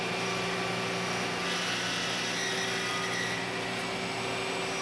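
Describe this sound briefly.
Miyano ANX-42SYY CNC lathe machining a brass bar: a steady mechanical whine of spinning spindle and milling tool cutting metal, with several held tones that shift as the cut changes.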